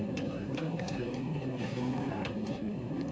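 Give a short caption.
Eating dry cornflour through a drinking straw: scattered, irregular small clicks of the straw and mouth in the powder, over a steady electrical hum.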